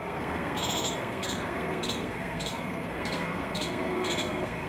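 Outdoor street ambience: a steady low rumble and hiss, with a short, high chirp repeating about every half second.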